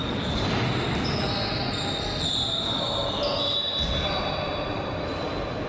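Basketball game in a sports hall: a steady din of crowd voices with a ball bouncing on the court, and high, drawn-out squealing tones over the top.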